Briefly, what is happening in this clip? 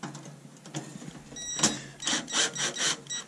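Cordless drill-driver running in short bursts on screws in a boiler's sheet-metal casing, mixed with metallic clicks and rattles of the panel.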